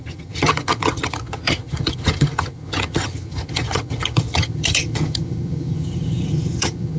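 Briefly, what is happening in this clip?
iPod touch packaging being opened and handled: the clear plastic case and cardboard insert give many sharp clicks and taps, with a few short scratchy rustles of plastic and card.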